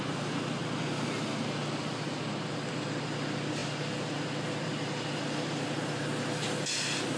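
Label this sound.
RC airplane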